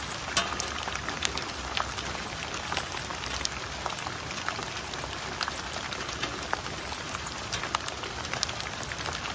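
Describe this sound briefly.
Steady rain falling on leaf-covered ground and puddled grass, an even patter with scattered sharper drop ticks.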